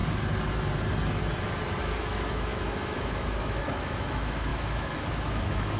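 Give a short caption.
Boat engine running at idle with a steady low rumble while the boat sits alongside the kelong.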